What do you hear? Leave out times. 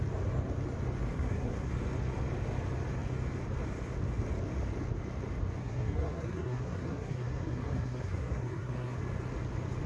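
Motorbike on the move: its engine runs steadily under a heavy rumble of wind on the microphone.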